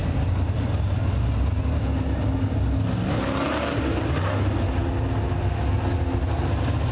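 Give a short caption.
Several 602 crate-engine dirt-track race cars, GM small-block V8s, running hot laps in a continuous engine drone.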